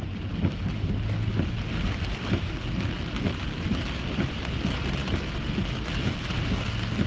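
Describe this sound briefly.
Heavy rain drumming on a moving car's roof and windshield, heard from inside the cabin, over a steady low hum of engine and tyres on the wet road.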